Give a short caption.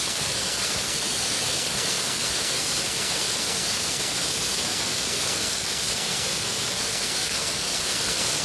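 Waterfall: the steady, unbroken rush of falling water, an even hiss.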